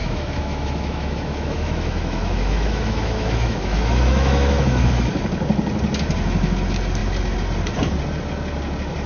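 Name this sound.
forklift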